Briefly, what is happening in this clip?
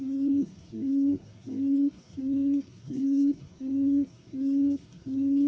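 Low hooting call of a decoy buttonquail used as a trap lure.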